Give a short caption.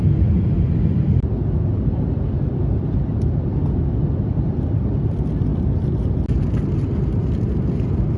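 Airliner cabin noise in flight: the steady low rumble of engines and airflow.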